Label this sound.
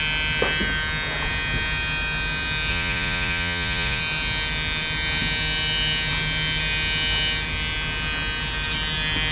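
floppy drive motor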